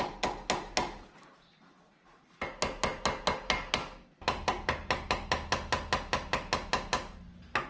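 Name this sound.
hammer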